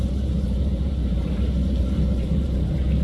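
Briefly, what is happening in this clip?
Boat engine running steadily with a low drone, which slowly grows louder, over faint wash of water and wind.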